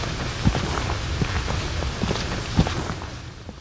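Footsteps walking along a path with light rustling and a few sharper knocks, fading away near the end.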